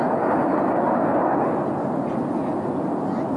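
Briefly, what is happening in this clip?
Red Arrows' BAE Hawk T1 jets flying a display pass.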